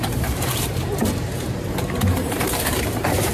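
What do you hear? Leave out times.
Plastic packaging crinkling and donated pet-supply packs knocking against a cardboard barrel and wire shopping carts as they are unloaded, in short irregular clatters over a low steady hum.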